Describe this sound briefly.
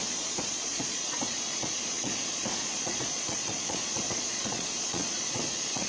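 Pneumatic forging hammer striking red-hot steel in a rapid, continuous run of blows, over a steady hiss and a high whine from the forge machinery.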